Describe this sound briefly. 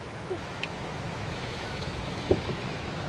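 Banana fritters deep-frying in a pan of hot oil: a steady sizzle, with a few faint clicks.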